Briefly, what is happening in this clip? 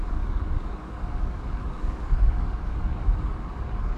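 Tram running on the rails with a steady low rumble and an electric motor hum. Brief hisses come a few times, and there are two sharp clicks.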